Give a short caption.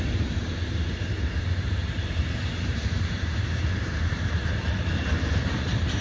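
Intermodal freight train of pocket wagons loaded with lorry semitrailers rolling steadily past, its wheels on the rails making a constant low rumble.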